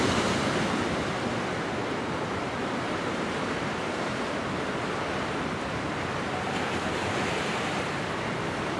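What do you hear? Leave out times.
Ocean waves washing onto a sandy beach.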